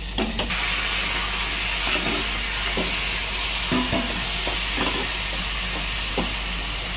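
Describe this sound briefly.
Chopped onions and spices sizzling in oil in a steel kadhai while a slotted steel spoon stirs and scrapes the pan, with scattered clicks of metal on metal.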